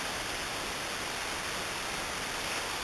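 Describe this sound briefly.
A steady, even rushing hiss with no pitch.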